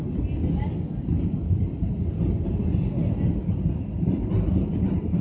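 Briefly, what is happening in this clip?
Jet airliner cabin noise during descent: the steady low rumble of the engines and airflow heard from a window seat.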